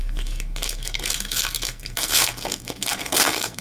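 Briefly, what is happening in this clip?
Foil wrapper of a Panini Donruss basketball card pack being torn open and crinkled by hand.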